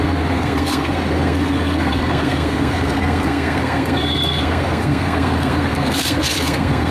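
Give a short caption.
Steady low traffic rumble.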